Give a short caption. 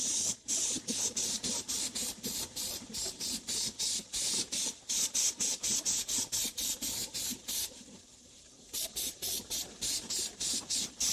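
Aerosol spray paint can hissing in rapid short spurts as a base coat is sprayed onto an alloy wheel.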